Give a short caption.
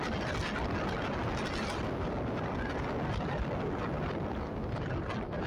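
Wind buffeting the microphone of a moving vehicle travelling along a paved road: a loud, steady rush, with engine and tyre noise underneath.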